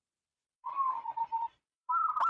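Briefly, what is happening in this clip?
Zebra dove (perkutut) cooing: quick runs of short staccato notes, in several bursts with pauses between them.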